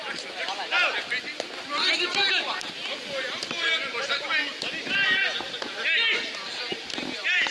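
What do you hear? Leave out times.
Footballers shouting short calls to each other across the pitch, with a few sharp smacks of the ball being kicked.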